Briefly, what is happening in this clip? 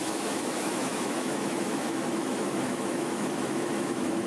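Cockpit noise inside a T-45 Goshawk jet trainer in flight: its Rolls-Royce Adour turbofan and the rush of air over the canopy, loud and steady.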